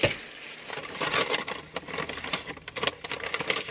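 A plastic gift bag rustling and crinkling as it is handled and opened, with a dull thump about a quarter second in.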